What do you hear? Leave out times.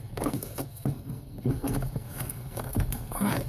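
Handling noise from a coiled power cord and its plug: scattered light clicks and knocks over soft rustling.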